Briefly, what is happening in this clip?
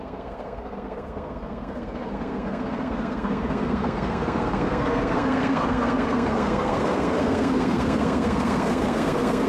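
Steam-hauled mainline train passing close by.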